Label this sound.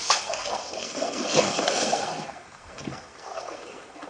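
water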